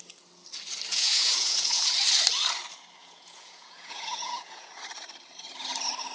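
Small RC truck pushing through dry leaves: a loud rustle lasting about a second and a half, then its motor whining as it drives off across the pavement, the pitch rising slightly near the end.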